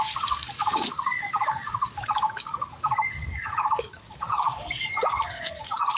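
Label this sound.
bird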